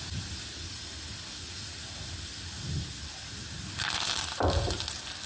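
Tempering oil in a small pan, with mustard seeds, urad dal and dried red chillies frying in it, sizzling steadily. About four seconds in there is a sudden loud burst of spluttering crackle as curry leaves go into the hot oil, and it fades over the next couple of seconds.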